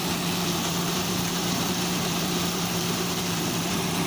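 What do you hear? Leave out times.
Engine of a groundnut digging machine running steadily as the machine works along the crop row, with an even, unchanging hum.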